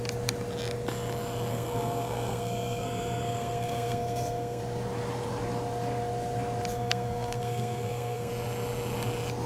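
Steady electrical hum holding two steady tones over a low drone, with a few faint ticks now and then. A thin high whine comes in twice, a few seconds each time.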